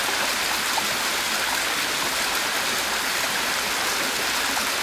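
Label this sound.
waterfall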